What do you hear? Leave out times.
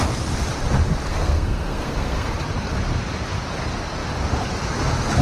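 Breaking surf and foaming whitewater washing around the kayak, with heavy wind buffeting on the microphone.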